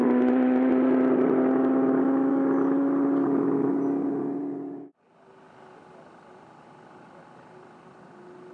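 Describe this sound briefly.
A land-speed racing motorcycle accelerating hard.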